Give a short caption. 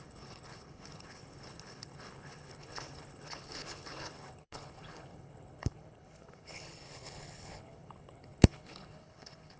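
Lure-fishing with a casting rod and reel: line whirs off the reel in two brief rushes, with a few sharp clicks. A steady high-pitched insect drone runs underneath.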